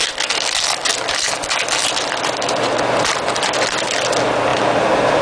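Foil trading-card pack wrapper crinkling and crackling in the hands as it is pulled open and the cards are drawn out, the irregular crackles dying down about four seconds in.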